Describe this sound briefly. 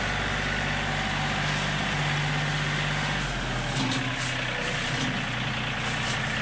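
John Deere 3025E compact tractor's three-cylinder diesel engine running steadily.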